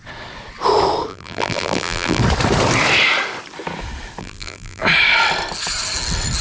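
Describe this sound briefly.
Hooked snook thrashing and splashing at the surface beside a kayak, mixed with the angler's sharp breaths and gasps as he fights the fish.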